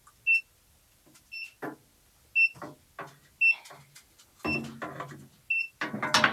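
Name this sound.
gas leak detector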